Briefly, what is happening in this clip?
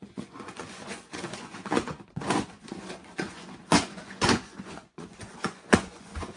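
A cardboard box and its packaging being opened and rummaged through by hand: irregular knocks, scrapes and rustles of cardboard and wrapping.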